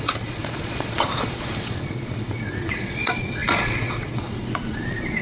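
A few sharp clinks of a spoon against a metal camping pot, the loudest about three seconds in.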